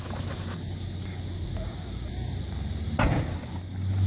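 One sharp bang about three seconds in, over a steady low rumble: something inside a burning RV blowing up.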